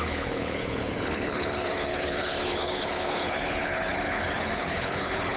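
Small motorcycle and scooter engines running steadily as they ride past.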